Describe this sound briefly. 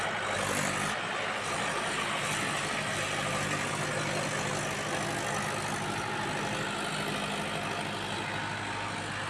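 Mahindra 415 DI tractor's four-cylinder diesel engine running steadily under the load of a fully laden trolley.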